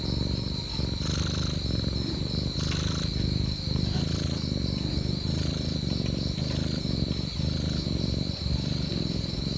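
Domestic cat purring close to the microphone, a low steady rumble that swells and eases with each breath, about once a second. A faint steady high-pitched tone runs behind it.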